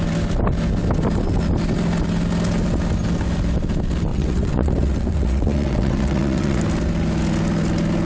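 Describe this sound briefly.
Off-road vehicle's engine running steadily as it drives, at an even pitch and level, over road noise.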